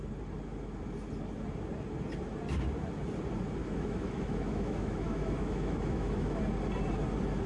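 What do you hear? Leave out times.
Steady cabin noise inside a KRL electric commuter train.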